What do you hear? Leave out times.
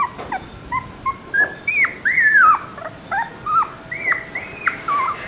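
A newborn puppy whimpering and squeaking.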